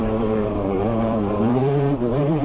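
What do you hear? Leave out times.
2006 KTM 200 XC's single-cylinder two-stroke engine running under way on the trail, its pitch rising and falling continuously as the throttle opens and closes, with a couple of brief dips.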